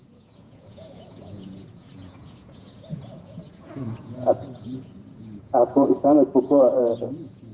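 Small birds chirping faintly in the background during a pause in a man's talk; his voice resumes about five and a half seconds in.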